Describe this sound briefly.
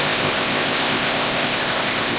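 Large waterfall pouring into a plunge pool: a loud, steady rush of falling water.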